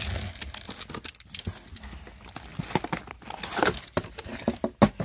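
Plastic toy packaging crinkling irregularly as it is handled and unwrapped, with a few sharper crackles near the end.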